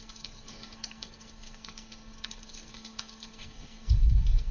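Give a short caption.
Typing on a computer keyboard.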